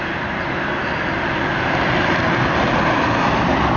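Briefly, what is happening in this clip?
Boeing 767-300ER airliner on final approach.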